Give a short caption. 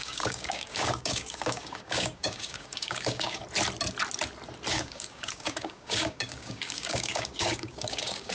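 Hands squeezing and stretching clear slime packed with foam beads: a dense run of squishing and crackling clicks.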